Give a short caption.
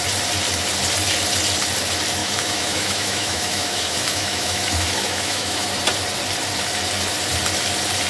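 Onion, green chilli and tomato wedges sizzling in hot oil in a frying pan: a steady hiss with occasional sharp pops.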